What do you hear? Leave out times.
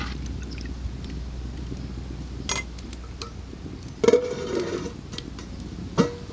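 A steel ladle stirs thin drumstick-leaf sambar in a clay pot, with soft sloshing and scraping. Later come a few metal clicks and two loud clanks with a short ring as a stainless steel plate is set on the pot as a lid.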